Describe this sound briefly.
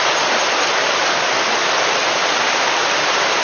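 Steady rushing noise, with a few short groups of high chirps.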